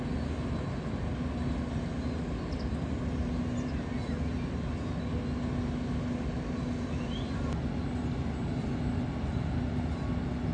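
Steady low rumble of a docking cruise ship's engines and thrusters, with a constant hum running over it.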